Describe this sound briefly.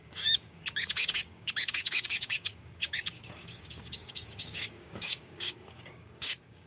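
A sogon sunbird calling and singing. It gives sharp, high chirps and short trilled bursts in quick clusters, with brief pauses between them.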